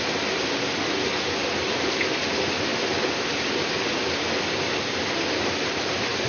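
Steady, even hiss with a faint click about two seconds in.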